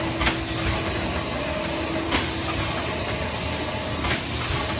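LX3122 thermoforming machine running at about 30 cycles a minute: a sharp clack roughly every two seconds as the press strokes, three in all, over a steady machine hum.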